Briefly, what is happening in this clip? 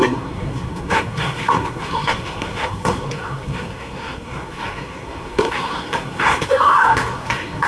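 Tennis racquets striking a ball in rallies on a clay court.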